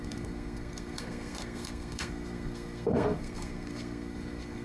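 Crinkling and crackling of plastic wrapping being pulled off a wall calendar, as scattered short crackles, with one louder bump about three seconds in.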